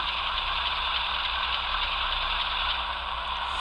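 Sound decoder in an HO-scale model diesel locomotive playing a steady diesel engine drone through the model's small speaker as the locomotive runs in reverse, thin and lacking low end.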